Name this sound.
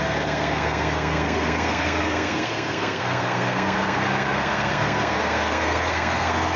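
truck engine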